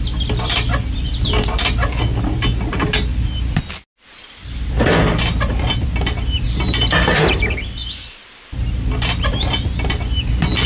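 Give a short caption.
Small clicks and clinks of miniature tractor parts as the toy implements are handled and hitched, over a steady low hum that stops and starts several times, with bird chirps mixed in.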